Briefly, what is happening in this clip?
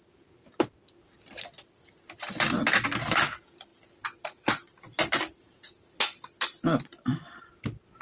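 Scattered clicks and taps of small plastic items being handled and set down on a craft desk.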